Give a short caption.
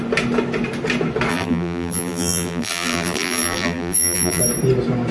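Screwdriver clicking and scraping against the chrome-plated flush plate of a concealed toilet cistern.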